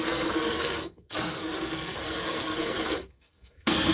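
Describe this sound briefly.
Milwaukee M18 cordless drill running under load as a bit bores into a metal block held in a vise, opening up bolt holes. The motor runs in five trigger pulls with short pauses between them.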